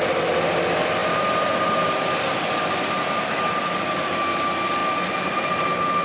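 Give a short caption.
Diesel engine of a John Deere tractor running steadily under load as it pulls a McHale V660 round baler picking up a hay swath, with a thin steady whine over the engine note. It grows louder as the tractor approaches.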